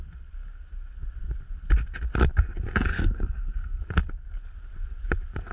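Wind buffeting the microphone with a steady low rumble; from about one and a half seconds in, a run of irregular sharp knocks and slaps.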